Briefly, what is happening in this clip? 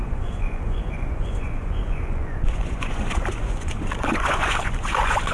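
Forest ambience through a trail camera's microphone: a steady low hiss with a small bird's short chirps.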